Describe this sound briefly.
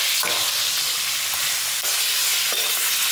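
Mutton chops sizzling in hot coconut oil in a karahi, with a metal spatula scraping and knocking against the pan at irregular intervals as the meat is stirred and turned.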